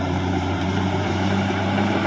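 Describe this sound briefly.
Caterpillar D6R XL bulldozer's diesel engine running steadily.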